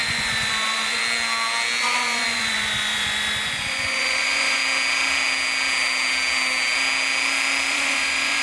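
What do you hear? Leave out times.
Handheld rotary tool spinning a felt polishing wheel against a pocket knife's steel blades and plastic scales, buffing with metal polish. A steady motor whine that steps in pitch a few times as speed and load change.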